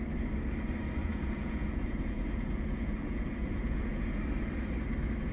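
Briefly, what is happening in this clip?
A self-built 1:8 scale RC tractor running under load as it pushes sand with its front blade.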